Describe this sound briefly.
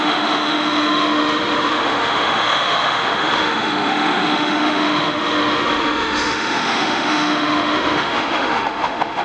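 Steady industrial machinery noise with a constant hum from an autoclave's automatic tray-loading equipment as it moves trays of glass bottles.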